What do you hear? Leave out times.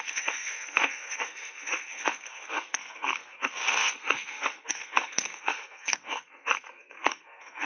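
Ice coated in matcha powder being bitten and chewed close to the microphone.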